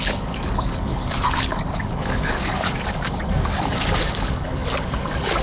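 Hooked catfish splashing and thrashing at the surface in shallow river water, with scattered small splashes and sloshing over a steady low rumble.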